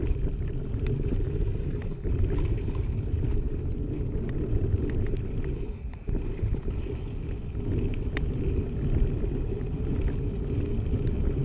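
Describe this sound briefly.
Mountain bike riding fast down a dirt forest trail, heard from a camera on the handlebars: a steady, muffled low rumble of tyres on the trail and wind, with scattered clicks and rattles from the bike.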